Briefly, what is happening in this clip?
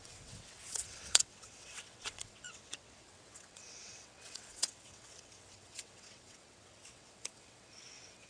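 Disposable gloves being pulled on and worked down over the fingers.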